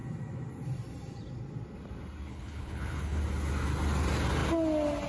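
Appenzeller Bahnen electric railcar on the Rorschach-Heiden line moving at the station, its rumble growing steadily louder for nearly five seconds. It cuts off suddenly, and a steady tone with several pitches follows, falling slightly.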